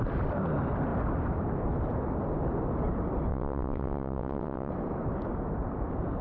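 Wind buffeting the microphone over surf washing around a wading angler: a loud, steady, low rush.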